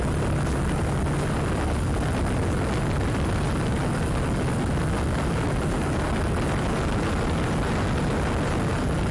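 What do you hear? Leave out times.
Drone propellers and motors running in steady flight: a loud, even buzz with a low hum underneath that does not change.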